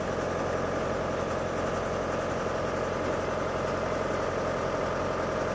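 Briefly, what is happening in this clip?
Tractor engine running at a steady speed.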